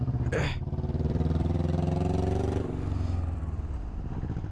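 Motorcycle engine running, its pitch rising for about two seconds and then falling back. A short sharp noise sounds about half a second in.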